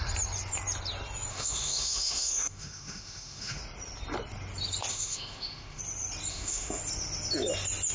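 Small birds chirping and trilling in scrubby woodland, over a steady low rumble of wind on the microphone. The sound drops abruptly about two and a half seconds in, and there is a single sharp click a couple of seconds later; the birds pick up again near the end.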